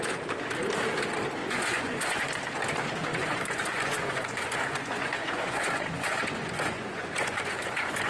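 Stiga table hockey in fast play: the metal control rods sliding and clacking as the plastic players are pushed and spun, and the puck knocking against sticks and boards. A continuous, irregular clatter of sharp clicks.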